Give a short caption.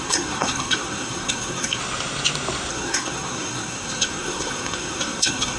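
Metal fork clinking and scraping on a ceramic plate in irregular sharp clicks, with chewing in between, over a faint steady hum.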